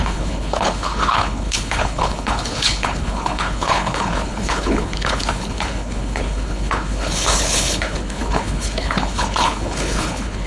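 Small plastic sauce sachets being torn open and squeezed over fries: scattered crinkles and light clicks, with a brief hiss about seven seconds in.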